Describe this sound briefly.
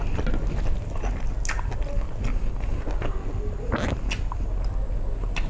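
Close-miked eating by hand: chewing and wet mouth clicks, with fingers mixing rice and curry on a steel plate, a string of small sharp clicks throughout.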